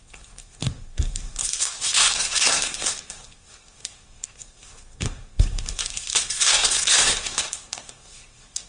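Foil trading-card pack wrappers crinkling and tearing open, in two bursts about four seconds apart, each with a soft thump.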